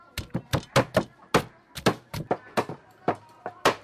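A wooden pestle pounding spice paste in a wooden mortar together with a cleaver chopping raw duck meat on a wooden cutting board: a rapid, uneven run of knocks, about three to four a second, some dull and heavy, others sharp.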